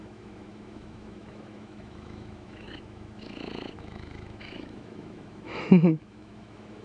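Domestic cat purring steadily right at the microphone while being petted, with some rustling of fur against it. A brief, loud vocal sound comes about five and a half seconds in.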